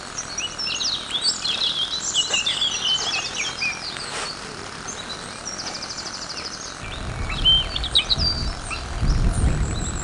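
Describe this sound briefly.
Songbirds singing and chirping, many short calls overlapping throughout.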